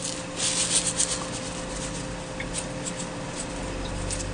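Black sesame seeds being shaken from a glass jar over sushi rice: a few faint soft rustles in the first second or so, then scattered light ticks. A faint steady hum runs beneath.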